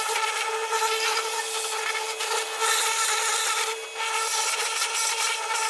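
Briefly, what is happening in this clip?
Pressure washer running, its jet hissing as it blasts dirt off a riding lawnmower and the ground, with a steady whine from the machine underneath.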